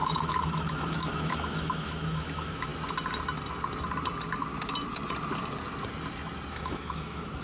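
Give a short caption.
Black & Decker Spacemaker drip coffee maker brewing: coffee dripping and trickling from the brew basket into the glass carafe.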